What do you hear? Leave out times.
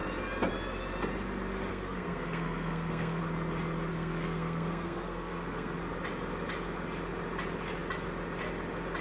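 Heavy diesel engine running steadily.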